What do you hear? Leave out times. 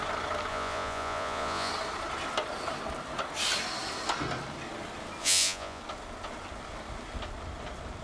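Heavy truck's diesel engine running steadily at idle, with about half a dozen short hisses of released air from its air brakes.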